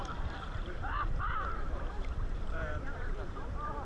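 Choppy sea water lapping and sloshing around a camera held at the surface, with a steady low rumble, and faint voices of nearby swimmers, loudest about a second in.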